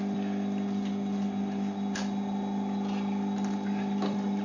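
Electric sewing machine running at a steady speed with a constant hum, stitching a fur pelt, with a few light clicks along the way.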